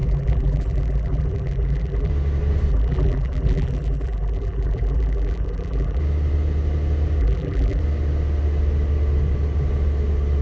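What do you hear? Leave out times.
Dennis Trident double-decker bus on the move, heard from the upper deck: a steady low engine drone with road noise and a few brief knocks and rattles from the body.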